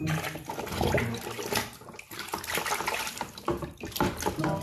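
Water sloshing and splashing in a plastic tub as a hand scrubs a muddy plastic toy car under the surface, in quick irregular swishes.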